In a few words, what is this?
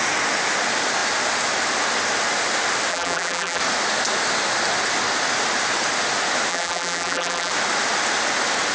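rain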